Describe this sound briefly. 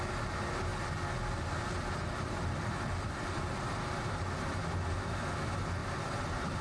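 Toronto Yonge line subway train running at speed on open-air track: a steady low rumble and hum of wheels on rails and traction motors, heard from inside the moving train.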